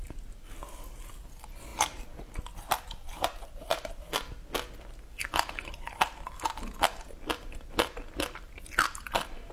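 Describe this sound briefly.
Frozen passion fruit juice ice being bitten and crunched, a dense run of sharp cracks and chewing.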